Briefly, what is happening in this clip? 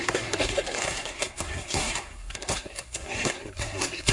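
Hands handling a plastic remote-control toy tour bus and its controller on a tabletop.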